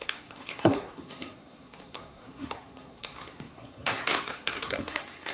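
Clear plastic resealable bag crinkling and crackling as fingers handle it and pull its seal open, with a soft knock about a second in and the crackling busiest in the last second and a half.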